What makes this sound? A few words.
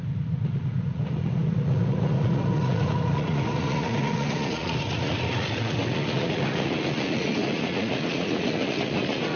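train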